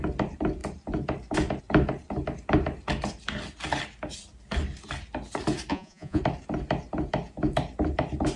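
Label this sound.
paint stirring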